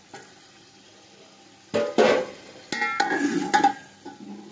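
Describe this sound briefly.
A metal spoon stirring and scraping chicken pieces through oily onion-and-spice masala in a large metal cooking pot.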